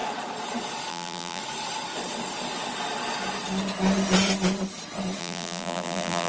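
Metal lathe turning a large helical screw-compressor rotor, the cutting tool scraping metal from its shaft end in a steady grinding hiss. About three and a half seconds in it grows louder for a second, with a low hum and a sharp knock.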